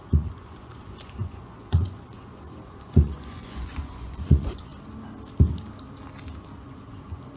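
Toy poodle gnawing a meaty bear bone, the bone knocking dully against the wooden floor at irregular intervals, about once a second.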